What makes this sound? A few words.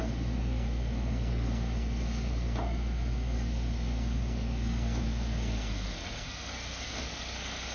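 vehicle engine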